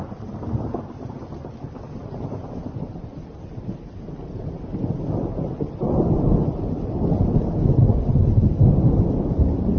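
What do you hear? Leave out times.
Steady rain hiss.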